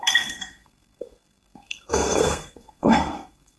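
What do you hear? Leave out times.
A metal spoon clinking and scraping against a soup bowl as broth is scooped up, with slurping sips from the spoon, in a string of short bursts with brief pauses between them.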